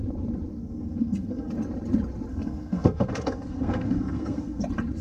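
Steady low rumble aboard a small fishing boat at sea, with a few knocks and clatters about three seconds in and again near the end.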